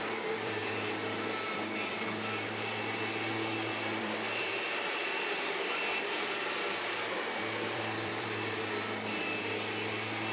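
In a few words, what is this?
vacuum cleaner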